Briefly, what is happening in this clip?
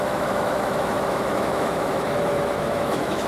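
Scania lorry's diesel engine running at low revs as the truck manoeuvres slowly, a steady drone.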